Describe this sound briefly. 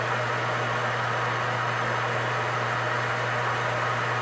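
Metal lathe running steadily during a single-point thread-chasing pass on an aluminum part, a steady motor hum with cutting noise.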